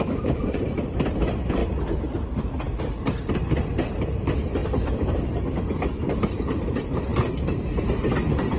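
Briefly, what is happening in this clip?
Great Smoky Mountains Railroad passenger cars rolling past close by, a steady rumble with the steel wheels clicking and clacking over the rail joints.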